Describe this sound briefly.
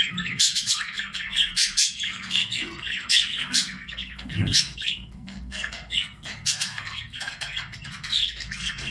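Budgerigars chattering in their breeding cages: a continuous jumble of short, sharp chirps and calls from several birds at once.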